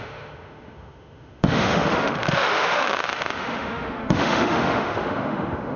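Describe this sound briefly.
Aerial fireworks bursting overhead.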